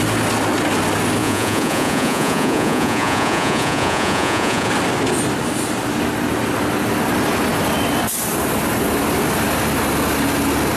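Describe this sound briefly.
Sinotruk HOWO dump truck's diesel engine running steadily with the tipper bed raised on its hydraulic hoist, while the load of rock and rubble slides out of the bed with a continuous rumbling rattle.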